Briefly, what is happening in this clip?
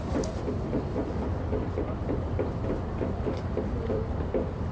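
Roll heat-transfer press running as fabric is fed through.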